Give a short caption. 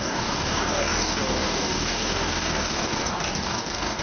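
1959 Volkswagen panel van's air-cooled flat-four engine, a 1641 cc, idling steadily.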